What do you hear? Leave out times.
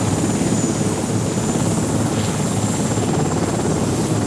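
Sikorsky VH-3D Sea King helicopter running on the ground with its main rotor turning: a steady, even engine-and-rotor noise with a thin high turbine whine over it.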